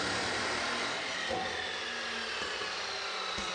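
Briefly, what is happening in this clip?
Abrasive chop saw cutting through 409 stainless steel mandrel-bent exhaust tubing.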